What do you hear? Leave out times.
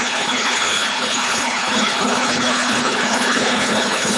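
Aircraft turbine engine running: a steady, even rushing noise with a thin, constant high whine.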